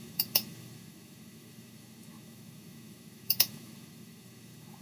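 Two pairs of quick, sharp clicks, the first about half a second in and the second about three seconds later, over quiet room hum.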